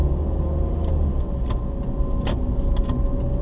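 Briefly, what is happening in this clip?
Car cabin noise while driving: a steady low engine and road rumble, with the engine pitch rising and falling as the car speeds up and slows.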